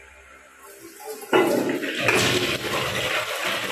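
Dual-flush toilet flushing: the water starts suddenly about one and a half seconds in and rushes steadily into the bowl.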